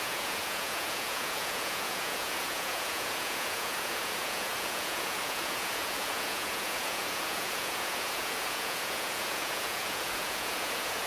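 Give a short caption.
Heavy rain falling steadily on mango, papaya and other trees: an even hiss with no single drops or other sounds standing out.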